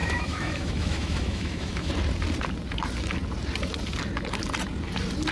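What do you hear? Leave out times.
Soft clay blocks being crumbled and squeezed by hand in a basin of water: wet squelching, sloshing and splashing, with short crackles as the lumps break apart. Chickens call in the background at times.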